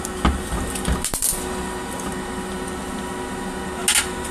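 Sharp metallic clinks from handling parts of a common rail high-pressure pump during disassembly: a click about half a second in, a quick rattle of clinks just after a second, and one more clink near the end.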